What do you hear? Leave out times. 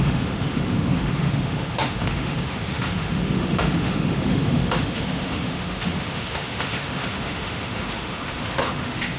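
Thunderstorm at night.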